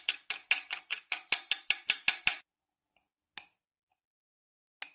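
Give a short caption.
Small metal clicks of tweezer tips catching and slipping on a stuck brass part in a tire inflator's metal housing.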